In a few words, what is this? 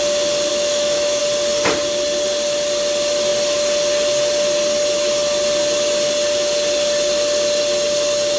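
vacuum cleaner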